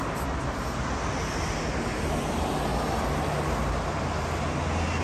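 City street traffic noise: a steady wash of passing vehicles, with a low engine rumble that grows stronger near the end.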